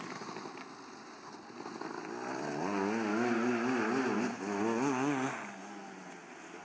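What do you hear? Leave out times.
Two-stroke go-kart engine with an expansion-chamber exhaust, revving up and dropping back again and again as the kart laps around.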